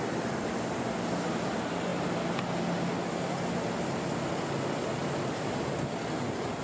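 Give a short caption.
Steady loud rumbling roar.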